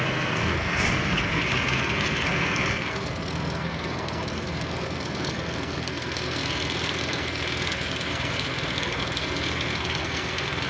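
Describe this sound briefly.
Mitsubishi 4D30 four-cylinder diesel engine idling steadily, with a light valve-train clatter from valve clearances that have opened up and need adjusting.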